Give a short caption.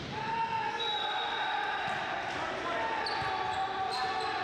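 Indoor volleyball rally in a large, echoing gym: the ball is struck and bounces, shoes squeak repeatedly in short high chirps on the hardwood court, and players shout to one another.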